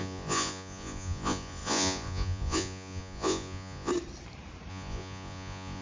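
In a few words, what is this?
samovar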